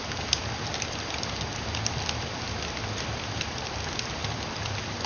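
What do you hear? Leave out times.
Wood fire burning in a sauna stove's firebox: irregular sharp crackles and pops from the burning logs, with a steady low hum underneath.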